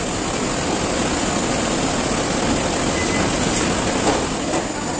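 Steady rushing background noise, like a fan or air conditioner, with a few faint clicks about four seconds in as wire connectors are handled at the mixer's terminal block.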